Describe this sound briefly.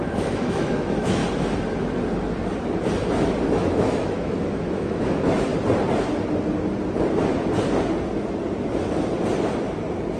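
Tangara double-deck electric train in an underground station: its equipment hums steadily while it stands at the platform.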